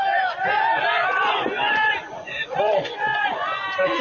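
Raised voices shouting short unclear calls, one after another, across an outdoor lacrosse game.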